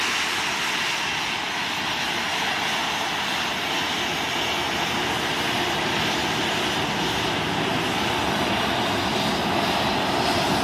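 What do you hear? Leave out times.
Boeing 737-700's CFM56-7B turbofan engines running at taxi power: a steady jet rush with a high whine that slowly falls in pitch.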